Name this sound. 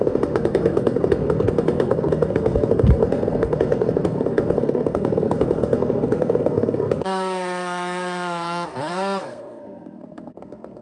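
chainsaw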